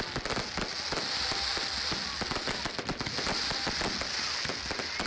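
Fireworks display: a dense, rapid run of overlapping bangs and crackles from bursting aerial shells over a steady hiss.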